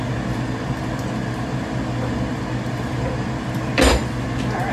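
A metal stove burner grate set down on a gas range with one loud clank about four seconds in, over the steady hum of an air fryer's fan.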